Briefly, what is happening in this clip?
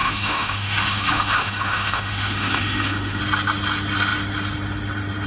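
Espresso machine pump humming steadily while a shot is pulled.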